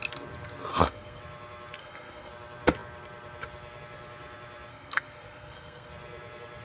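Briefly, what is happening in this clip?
Close-miked scattered clicks and taps of teeth biting and gnawing at the cap of a small plastic drink bottle.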